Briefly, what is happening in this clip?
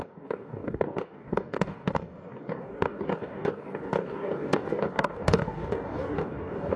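Fireworks display: aerial shells bursting in quick, irregular succession, many sharp bangs over a continuous rumble.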